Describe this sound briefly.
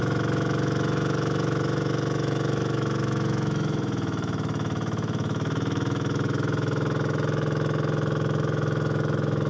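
Small motorboat's engine running steadily under way.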